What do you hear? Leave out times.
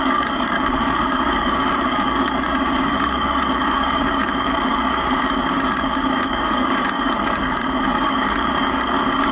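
ATV engine running steadily at low trail speed, heard from on board, its pitch barely changing.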